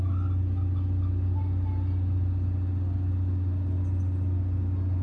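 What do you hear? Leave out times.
Steady low drone of a diesel engine, heard from inside a locomotive-hauled passenger coach as the train departs.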